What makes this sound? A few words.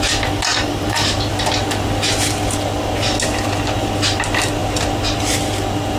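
almond slivers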